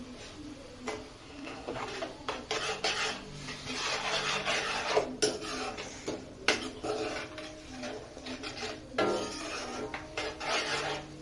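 Metal ladle stirring and scraping chicken gravy in a metal frying pan, in irregular rasping strokes with a few sharp knocks of ladle on pan.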